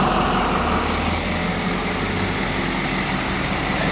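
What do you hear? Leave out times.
Kodiak truck's engine running steadily nearby.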